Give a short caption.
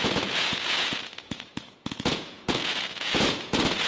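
Triplex TXB099 264-shot fireworks cake, with 0.8–1.5 inch tubes, firing its last run: rapid volleys of shots bursting into stars, with long stretches of dense crackling.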